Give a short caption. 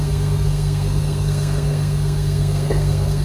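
A steady low hum, with faint soft scrapes and a few light clicks as a metal spoon scoops the flesh out of an avocado half.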